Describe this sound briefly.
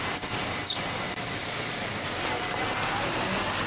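Tour bus driving through city traffic.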